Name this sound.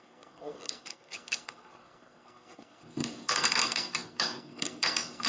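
wrench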